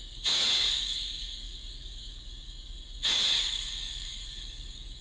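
Electro-pneumatic positioner on a pneumatic control valve venting actuator air in two sudden loud rushes, about three seconds apart, each fading over about a second, as the valve strokes toward closed on a drop of the command to 4 mA. A steady low hum runs underneath.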